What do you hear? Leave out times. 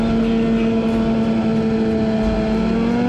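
Ski-Doo snowmobile engine running at a steady speed, heard from the sled.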